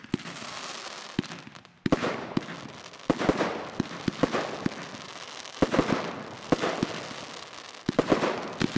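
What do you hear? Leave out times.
Fireworks display: aerial shells bursting, with many sharp bangs in quick succession over a continuous hiss.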